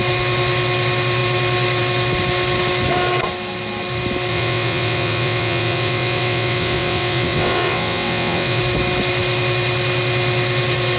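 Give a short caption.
CNC router spindle milling a brass lock escutcheon plate: a steady whine over a strong hiss from the cutting and the spray nozzle aimed at the cutter.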